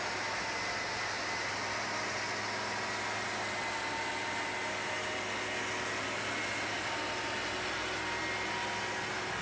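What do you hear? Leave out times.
New Holland T7200 tractor running steadily at working speed, driving a stone crusher: a loud, unbroken drone with a thin steady whine over it.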